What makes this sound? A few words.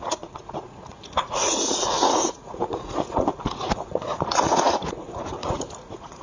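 eating noodles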